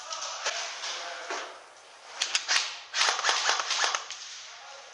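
Airsoft replica firing: sharp, light cracks, a couple of single shots and then a quick string of shots in the middle.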